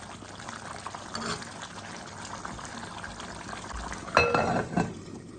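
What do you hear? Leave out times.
Steel ladle stirring thick chicken curry in a clay pot, scraping and knocking against the pot at irregular moments, over a steady simmering sizzle.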